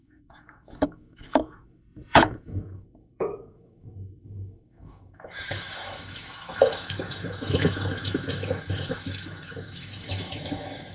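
A few sharp knocks, the loudest about two seconds in, then a kitchen tap running into a stainless-steel sink from about five and a half seconds in, splashing over hands rinsing under it, cutting off near the end.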